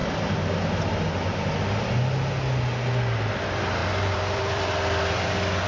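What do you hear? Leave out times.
Lamborghini Aventador's V12 engine running at low speed amid heavy street traffic.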